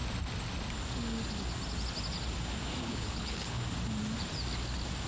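Outdoor ambience: steady background noise with a few short bursts of faint, quick bird chirps, and faint distant voices now and then.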